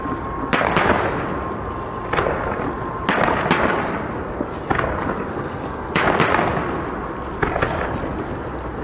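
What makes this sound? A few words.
fireworks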